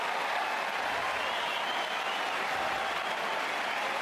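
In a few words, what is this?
tennis rally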